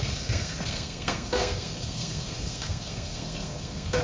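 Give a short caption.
Kitchen tap running into a sink while dishes are washed.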